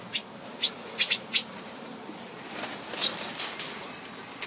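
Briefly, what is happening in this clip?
Gouldian finches giving scattered short, high chirps, a dozen or so, bunched into quick runs.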